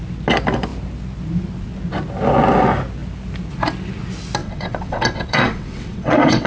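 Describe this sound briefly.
Hard plastic card holders and clear acrylic display stands being handled on a tabletop.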